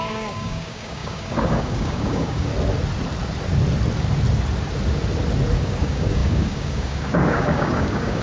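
Rain and thunder: a steady hiss of rain with low rumbles that swell a few times, and a sharp crack near the end.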